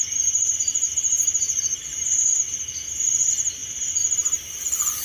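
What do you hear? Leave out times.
Chorus of night insects.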